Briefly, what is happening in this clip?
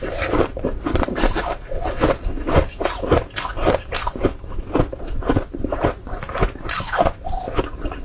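Purple-flavoured frozen ice being bitten and chewed, a steady run of many sharp, rapid crunches as the frosty, powdery ice breaks up in the mouth.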